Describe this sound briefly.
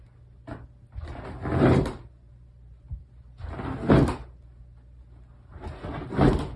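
A dog's plastic cone collar knocking and scraping against wooden stair spindles and steps as the dog climbs an open staircase.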